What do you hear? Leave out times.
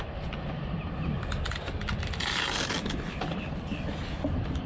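Handling noise as a LiPo battery pack is fitted into the foam fuselage of an RC plane.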